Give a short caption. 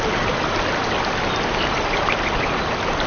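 Steady rush of flowing water, with small splashes standing out now and then.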